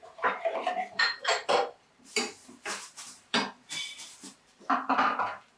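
Metal spoon scraping and clinking against a metal cooking pot as a thick vegetable sauce is stirred, in a run of irregular strokes.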